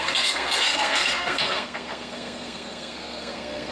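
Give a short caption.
Sumitomo SH120 hydraulic excavator at work.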